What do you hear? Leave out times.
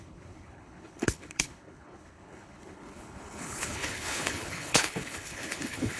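A few sharp clicks.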